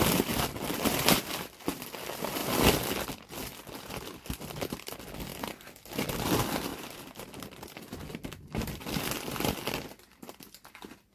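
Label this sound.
plastic packaging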